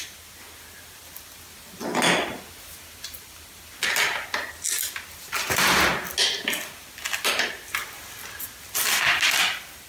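Metal tools clicking and scraping on a stroller's front fork as the fork nut is tightened with a wrench, in a string of short separate clatters with one sharper knock near the middle.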